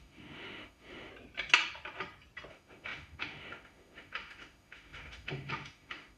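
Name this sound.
washers and bolts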